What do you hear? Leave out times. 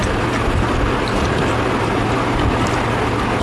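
Sounds of eating rice and fish curry by hand: fingers mixing rice on a metal plate, with a few soft clicks and smacks of chewing. Over a steady low background hum.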